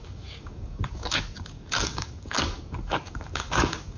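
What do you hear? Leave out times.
Hands squeezing and twisting soft clay in a clear plastic piping bag and pressing slime.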